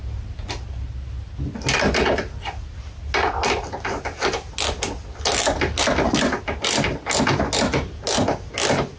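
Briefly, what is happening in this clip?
Hand ratchet with a 10 mm socket clicking in short runs as it tightens the carburettor's mounting bolts on a lawnmower engine.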